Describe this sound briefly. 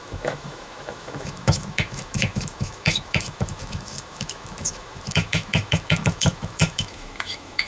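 Plastic wrap crinkling around a rice ball.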